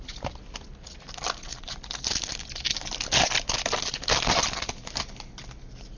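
Foil wrapper of a trading card pack crinkling and tearing as it is opened by hand: a run of dense crackles, loudest about halfway through.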